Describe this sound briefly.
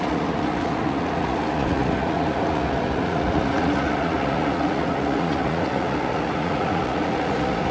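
Towboat's diesel engines running steadily, a continuous low droning hum that holds an even pitch.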